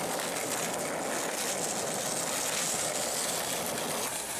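Skateboard wheels rolling over concrete pavement: a steady, even rumble.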